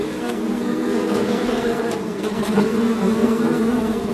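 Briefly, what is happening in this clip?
A swarm of bees buzzing: many wavering hums overlapping in a steady drone that swells in loudness now and then.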